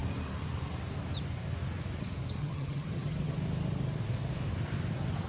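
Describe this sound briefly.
Steady low hum of a motor vehicle engine running.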